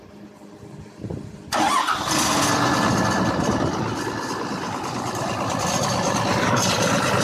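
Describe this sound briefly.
Vehicle engine starting.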